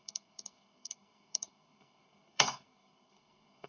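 Computer mouse and keyboard clicks while a command is copied and pasted: several faint clicks, mostly in quick pairs, then one louder single click about two and a half seconds in.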